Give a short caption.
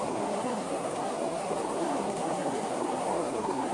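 River water rushing steadily over rocks and shallow rapids.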